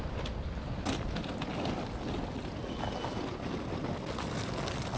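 Loud, continuous rumbling noise, heaviest in the low end and fluctuating, with no voices over it.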